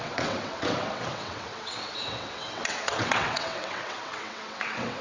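Indoor pickup basketball on a wooden gym court: scattered ball bounces and footfalls, with a couple of short, high sneaker squeaks about two seconds in, echoing in a large hall.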